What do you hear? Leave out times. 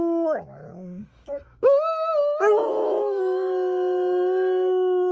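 A dog howling in two long, steady howls with a short break between them.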